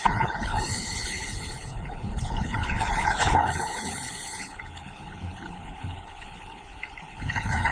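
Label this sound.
scuba bubbles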